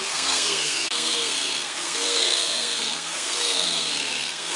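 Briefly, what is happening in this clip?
Electric angle grinder with a sanding disc grinding a wooden axe handle blank to shape. The motor runs continuously, its pitch dipping and recovering over and over as the wood is pressed against the disc and eased off.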